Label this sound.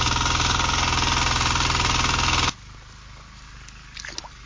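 rotavator engine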